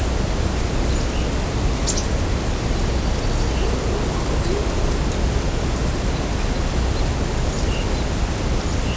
Fruitvale, BC, Canada - McLeod Road Fruitvale BC March